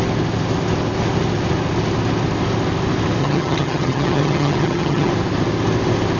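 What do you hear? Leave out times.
A road train's trailers and tyres rolling past with a low rumble.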